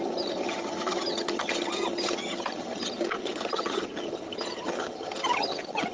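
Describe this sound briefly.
Cardboard boxes and plastic bags of rice being handled and packed: rustling and crinkling with scattered light knocks and clicks.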